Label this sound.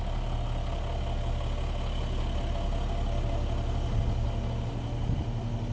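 truck engine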